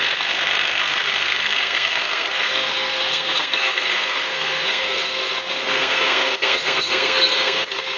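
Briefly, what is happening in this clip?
Vertical milling machine's cutter cutting into a metal hexagon nut held in a vise.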